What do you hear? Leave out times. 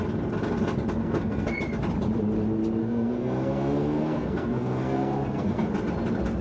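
Inside the cabin of a Mitsubishi Lancer Evo 7 rally car at stage pace, its turbocharged four-cylinder engine runs hard.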